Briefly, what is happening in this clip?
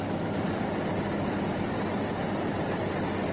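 Yanmar 82 rice combine harvester running steadily: a constant engine hum under the dense rattle of its threshing and grain-handling machinery.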